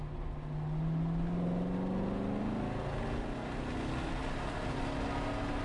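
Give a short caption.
Chevrolet Corvette C7 Grand Sport's 6.2-litre LT1 V8 heard from inside the cabin, accelerating out onto the track.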